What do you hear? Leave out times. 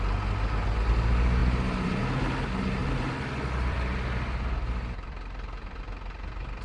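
Heavy diesel truck engine sound running and revving up and down.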